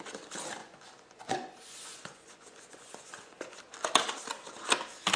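Cardboard packaging being handled: a sleeve slid off a box and the lid flap pulled open, with rustling and scraping and a light knock about one and a half seconds in. The sharpest, loudest scrapes and snaps of cardboard come in the last two seconds.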